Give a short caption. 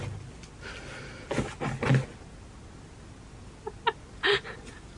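Box cutter slicing through packing tape and cardboard on a parcel box, with scattered scrapes, clicks and short tearing sounds as the box is cut open and its flaps and packaging handled.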